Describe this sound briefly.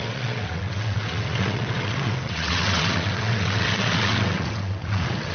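Several demolition derby trucks' engines running and revving hard.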